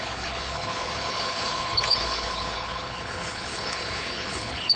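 A dog training whistle blown in short, shrill double pips, twice: about one and a half seconds in and again near the end. These are whistle commands to a springer spaniel. A steady hum runs underneath.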